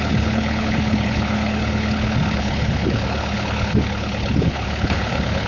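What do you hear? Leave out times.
Case four-cylinder diesel engine of a 2007 Case 590 Super M backhoe running steadily, with a steady tone over the engine note and a few scattered knocks.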